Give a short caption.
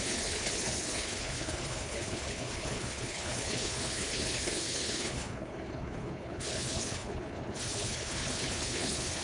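Gravity-feed spray gun hissing steadily as it sprays paint, with the trigger released a few times.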